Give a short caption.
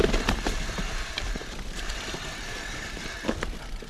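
Mountain bike descending a stony trail: tyres running over loose stones with scattered knocks and rattles from the bike, over a steady low wind rumble on the microphone.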